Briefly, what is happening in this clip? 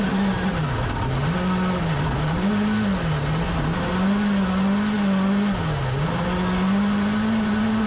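Hyundai i20 N Rally1 Hybrid's 1.6-litre turbocharged four-cylinder engine, heard from inside the cockpit, driven hard. The revs climb and drop over and over through gear changes and lifts.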